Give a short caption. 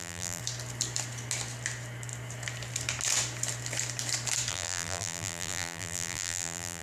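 Crinkling and crunching from handling crackers and their wrapping.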